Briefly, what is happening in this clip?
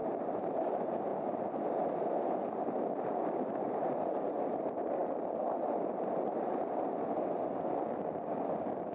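Riding noise from a Honda CBR250R motorcycle under way: a steady, even rush of wind and road noise on the microphone, with no clear engine note standing out.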